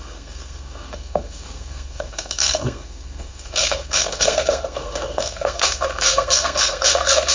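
Socket ratchet clicking in a quick run of strokes, about five clicks a second, undoing the nut that holds the fan on a vacuum cleaner motor. A few scattered metal clicks come before it.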